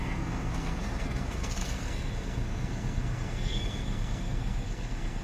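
Steady low engine and road rumble heard from inside a car's cabin as it moves slowly through city traffic. A brief faint high tone comes about three and a half seconds in.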